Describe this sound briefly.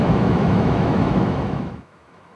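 Cabin sound of the Geiger Corvette C6's supercharged V8 pulling at high speed.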